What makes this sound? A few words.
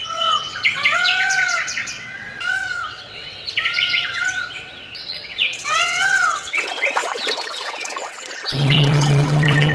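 birds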